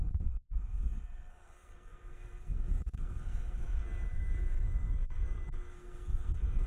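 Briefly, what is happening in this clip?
Electric scale model helicopter (Vario Dauphine AS 365) flying: a steady whine of its electric motor and rotor drive, over a heavy low rumble on the microphone.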